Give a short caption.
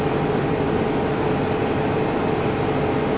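Steady machinery hum and hiss with a constant mid-pitched tone, unchanging throughout.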